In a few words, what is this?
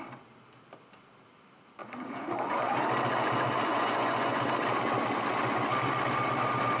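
sewing machine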